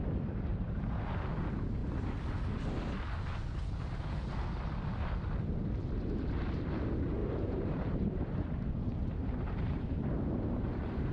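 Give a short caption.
Wind buffeting the microphone during a fast downhill ski run, a steady low rumble.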